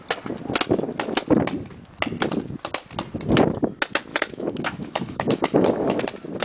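Paintball markers firing: irregular sharp pops, several a second, from more than one gun.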